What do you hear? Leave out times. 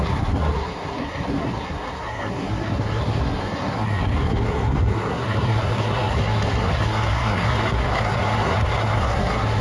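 2005 Freightliner Columbia's diesel engine idling steadily, a continuous low rumble that swells and fades a little in level. There are a few short low thumps.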